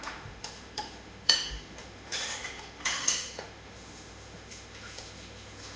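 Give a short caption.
Spoons clinking against porcelain bowls and plates during a meal.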